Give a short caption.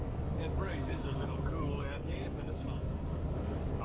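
Heavy truck cab at highway cruise: the diesel engine and tyre and road noise drone steadily, with a strong low hum.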